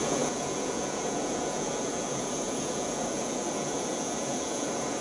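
MSR WhisperLite Universal backpacking stove burning at full heat in liquid-feed mode, a steady rushing hiss from the burner flame under a pot of water that is near a rolling boil.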